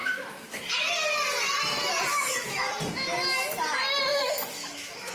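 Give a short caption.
Several children's voices shouting, laughing and chattering over one another while playing, with a few sharp knocks among them.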